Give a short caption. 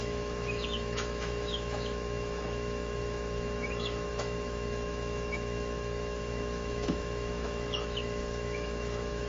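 Barred Rock chicks, about two and a half weeks old, peeping in short high chirps scattered throughout, over a steady hum.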